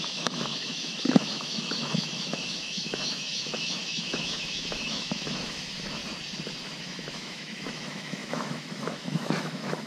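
Footsteps going down concrete steps, irregular knocks at walking pace, with a steady high hiss behind them that fades about halfway through.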